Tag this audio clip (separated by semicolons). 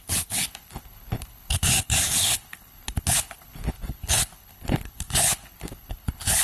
carrot; cook; cooking; cuisine; cutting; eat; eplucher; eplucheur; food; kitchen; knife; legumes; nourriture; organic; peeler; peeling; slicing; vegetable; vegetables